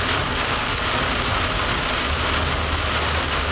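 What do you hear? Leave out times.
Steady wash of heavy rain on a moving car, heard from inside the cabin, mixed with tyre noise on the flooded road and a low engine hum underneath.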